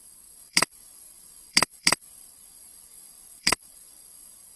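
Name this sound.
computer mouse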